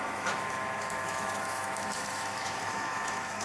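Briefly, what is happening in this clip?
Electric sugarcane juice machine starting suddenly and running with a steady hum.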